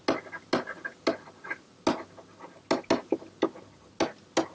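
Stylus tapping and clicking on a drawing tablet as words are handwritten: about ten short, sharp clicks at irregular spacing.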